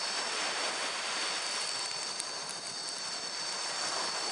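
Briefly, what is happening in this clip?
Sea waves breaking and washing up on the shore.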